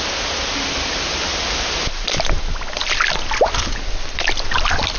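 Rubber boots wading through a shallow creek, with irregular splashing, sloshing steps in the water starting about two seconds in after a quiet start.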